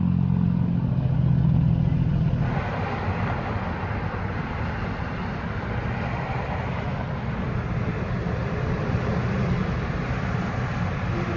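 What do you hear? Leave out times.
Heavy trucks and cars driving past: a low diesel engine rumble.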